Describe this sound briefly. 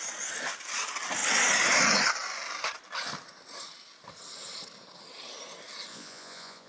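Radio-controlled cars running on a dirt track.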